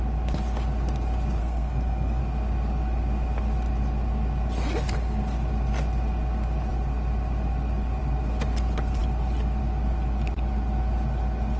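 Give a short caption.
A steady electrical hum over scattered soft handling noises as the paper pages of a CD booklet are turned.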